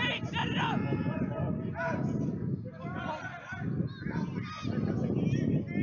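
Distant shouted calls from the lacrosse field come and go over a steady low rumble of breath and wind noise on the commentators' open microphone.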